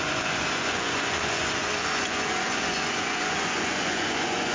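Jeep engine running hard at high revs under load as it climbs a steep dirt hill, loud and steady.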